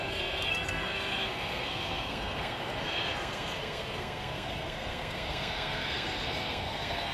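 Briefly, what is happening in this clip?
Boeing 787-9 Dreamliner's twin turbofan engines passing overhead.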